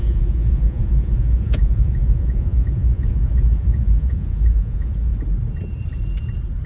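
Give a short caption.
Car driving slowly, heard from inside the cabin.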